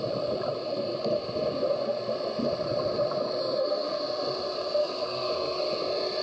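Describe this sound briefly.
Steady underwater noise picked up by an action camera in its waterproof housing: a continuous muffled hiss and hum.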